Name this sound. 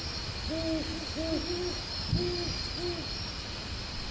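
night animal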